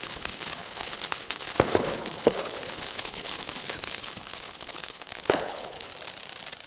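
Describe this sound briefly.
Ground fountain firework spraying sparks: a continuous crackling hiss.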